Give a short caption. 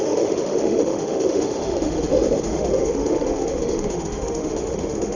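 3.5-inch gauge LBSC Juliet live steam locomotive running along the track: a rapid, steady chuffing of its exhaust mixed with wheels rattling on the rails, over a steady hiss of steam.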